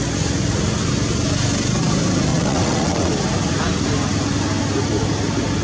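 Steady background noise: a constant hiss with a low rumble underneath, and faint, indistinct voices a couple of seconds in.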